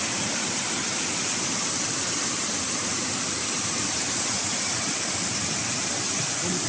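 Waterfall cascading over rocks, a steady, even rush of water.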